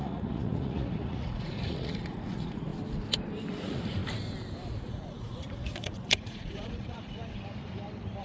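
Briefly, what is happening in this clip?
Wind buffeting the microphone in a steady low rumble.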